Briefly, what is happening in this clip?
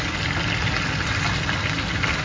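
Honey-glazed chicken drumsticks and thighs sizzling steadily in a square ridged grill pan.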